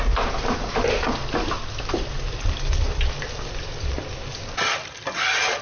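Pieces of crappie being coated by hand in breading and put into an electric deep fryer, with rustling and light knocks. About five seconds in comes the sizzle of the fish frying in the oil, swelling and fading about once a second. This first batch is in oil that was not hot enough.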